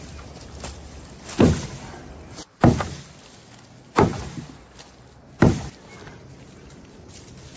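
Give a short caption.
Wood being chopped with a hand tool.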